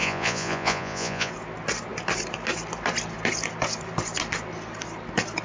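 Tarot cards being handled and shuffled by hand: a run of light, irregular clicks and slaps, roughly three or four a second.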